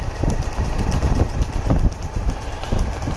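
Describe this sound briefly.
Horses' hooves clattering on an asphalt road in a quick, irregular stream of clicks, over a steady low rumble of a vehicle engine and wind.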